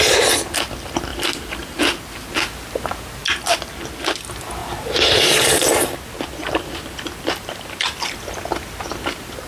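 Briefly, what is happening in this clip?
Close-miked eating of cold acorn jelly rice with kimchi and vegetables: a steady run of crunching and chewing clicks.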